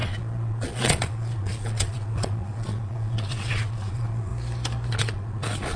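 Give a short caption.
Trading cards being handled and slid into sleeves: scattered light clicks, taps and rustles, with a couple of sharper knocks, over a steady low hum.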